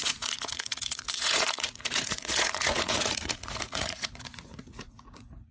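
A foil trading-card pack wrapper being torn open and crinkled by hand, a dense crackling that dies away near the end.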